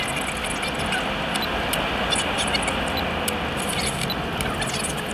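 Steady road and engine noise heard inside a moving vehicle, with light clicks and ticks scattered through it.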